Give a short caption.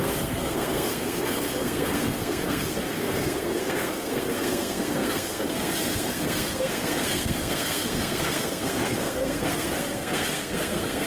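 Narrow-gauge sugar cane train rolling past: a small diesel locomotive hauling a rake of empty cane bins, with a steady rumble and a regular clickety-clack of the wheels over the rail joints.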